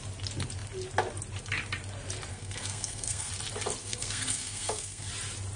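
Semolina sizzling as it fries in hot ghee in a non-stick kadhai, stirred with a silicone spatula in short, repeated scraping strokes, over a steady low hum.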